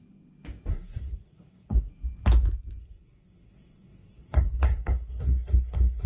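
A few scattered knocks of things set on a plastic chopping board, then a chef's knife chopping garlic on the board from about four and a half seconds in, about four or five quick cuts a second.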